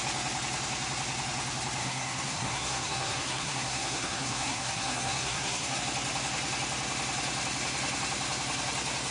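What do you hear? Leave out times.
Homemade bandsaw mill running with a steady drone, its blade sawing through teak wood with a hiss for long stretches.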